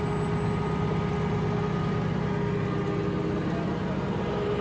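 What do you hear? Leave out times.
Engine of a large rigging forklift running steadily, with a steady whine above the engine note.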